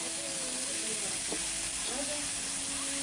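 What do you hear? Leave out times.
Sliced onions frying in hot mustard oil in a steel kadhai with a steady sizzle, being browned until light golden. A spatula stirs them, with a few short scrapes against the pan.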